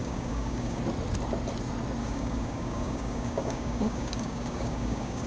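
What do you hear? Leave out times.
A man biting and chewing a burger, with small wet mouth clicks, over a steady low mechanical rumble and hum.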